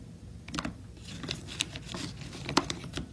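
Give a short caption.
Oil pastel stick rubbing and scratching across paper in faint strokes, with a few sharp clicks scattered through.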